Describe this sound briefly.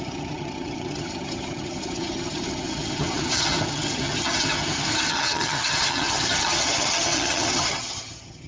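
Tipper truck's engine running steadily while its bed is raised.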